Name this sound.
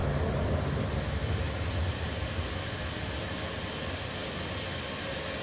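jet engine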